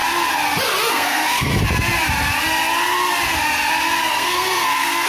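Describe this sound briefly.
Micro FPV quadcopter's motors and propellers buzzing, the pitch rising and falling with the throttle; the props are damaged.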